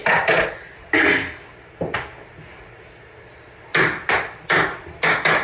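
Ping pong ball bouncing on a hard surface, each bounce a sharp ringing click. A few scattered bounces, a short pause, then a steady run of about three bounces a second from about three and a half seconds in.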